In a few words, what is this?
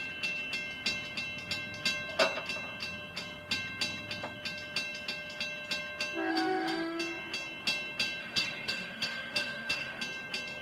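crossing bell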